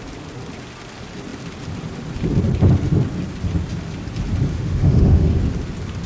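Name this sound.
toy car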